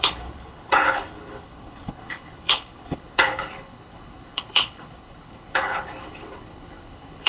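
Metal spoon ladling curry from a frying pan into a ceramic bowl: four sharp clinks about two and a half seconds apart, each followed by a softer scrape.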